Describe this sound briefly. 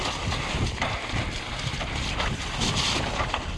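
Wind buffeting a bike-mounted camera microphone as a mountain bike rolls fast down a wet dirt trail, with a rough, uneven rush of tyre noise and frequent small knocks from the bike over bumps.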